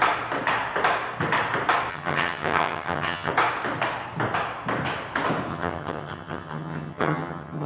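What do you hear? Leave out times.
Table tennis rally: the ping-pong ball clicks quickly back and forth off two paddles and the table in a continuous run of hits.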